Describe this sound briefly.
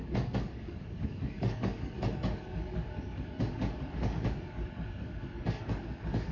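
A JR East E233 series 0 electric train pulling into a station.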